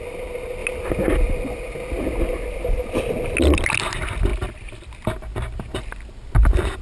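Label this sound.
water splash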